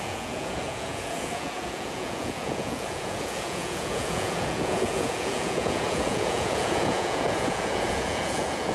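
Eidan (Tokyo Metro) 8000-series subway train pulling out of an underground station, its running noise growing steadily louder as it picks up speed past the platform.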